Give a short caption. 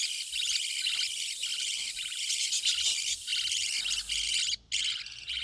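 A colony of budgerigars chattering, with many short calls overlapping without a break.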